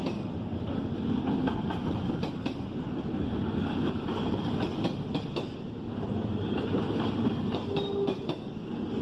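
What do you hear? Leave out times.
CSX double-stack intermodal train of container-laden well cars rolling past: a steady rumble of steel wheels on rail, with irregular wheel clicks.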